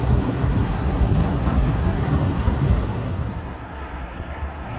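Wind buffeting the microphone over crashing surf in rough seas, then, about three and a half seconds in, a softer, steady wash of small breaking waves.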